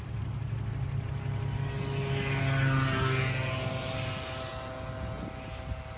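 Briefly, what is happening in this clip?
A motor vehicle passing by.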